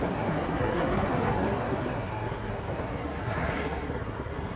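Motorcycle engine running while riding, with a heavy rush of wind noise on the microphone. The wind rush eases toward the end.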